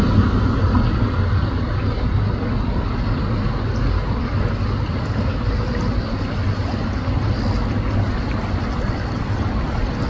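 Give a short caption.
Steady rushing of a shallow river running over stones.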